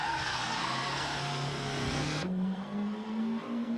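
Toyota AE86 Corolla Levin gymkhana car running hard, its tyres skidding with a loud hiss for about two seconds that cuts off sharply. The engine note carries on alone and rises near the end.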